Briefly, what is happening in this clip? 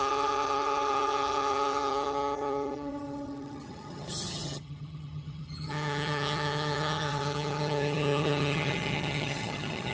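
Train horns sounding in three separate held blasts, each a chord of several steady tones.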